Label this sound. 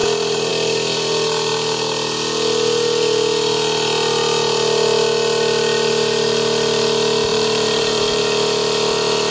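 air compressor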